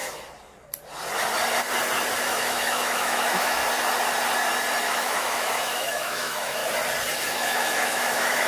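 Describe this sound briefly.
Handheld hair dryer blowing steadily on a dog's coat, a constant rushing airflow with a steady motor hum.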